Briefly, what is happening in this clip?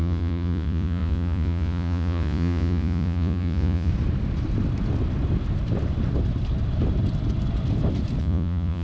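Outrider Coyote electric 4WD all-terrain vehicle on the move: a steady low rumble of the ride with a few sharp knocks along the way.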